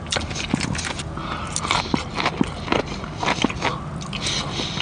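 Close-miked mouth eating sounds: chewing and biting into battered fried orange chicken, with irregular wet smacks and sharp crunchy clicks, a few louder ones in the middle of the stretch.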